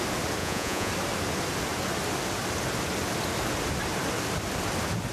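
Whitewater rapids of a river in spate pouring through a narrow rock gorge: a steady, loud rushing of water.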